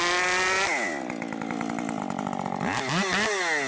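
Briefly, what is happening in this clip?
Husqvarna 550 XP two-stroke chainsaw with a modified muffler running at full throttle while cutting through a large log, its pitch wavering as the chain bogs and frees in the wood.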